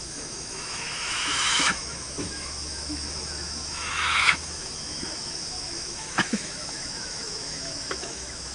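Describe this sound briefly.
Steady high-pitched buzz of insects.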